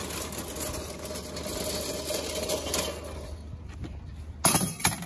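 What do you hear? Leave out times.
Scrap being rummaged through in a blue recycling box: a steady rustling and scraping.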